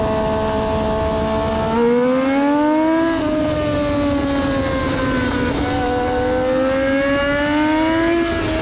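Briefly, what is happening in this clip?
Triumph Daytona 675R's 675 cc inline-three engine heard from on board under way, its pitch climbing under throttle and dropping back again and again with each gear change or roll-off. A steady rush of wind runs underneath.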